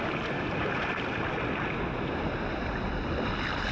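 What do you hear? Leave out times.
Shallow river water running steadily over a stony bed, close to the microphone.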